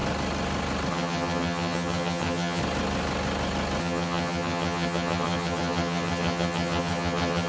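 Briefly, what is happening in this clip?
Vehicle engine idling steadily, an even hum that holds unchanged throughout.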